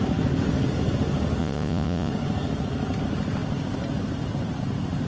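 Wind buffeting the microphone outdoors: a steady, uneven low rumble with a fainter hiss above it.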